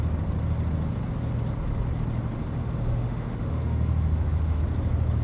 Strait of Magellan, Magallanes y la Antártica Chilena, Chile - storm log - strait of magellan ferry
ferry over magellan strait, between trucks, wind SW 29km/h, ZOOM F1 / XYH-6 cap
The ferry between Punta Delegada and Bahia Azul is one of the connections to the Isla Grande de Tierra del Fuego over the Primera Angostura, the sound the Strait of Magellan. All goods traveling further south pass here, truck engines kept running all the time...
Región de Magallanes y de la Antártica Chilena, Chile, 14 February 2021, 20:25